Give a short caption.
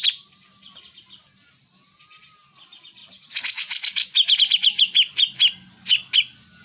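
Grey-cheeked bulbul (cucak jenggot) singing in full voice.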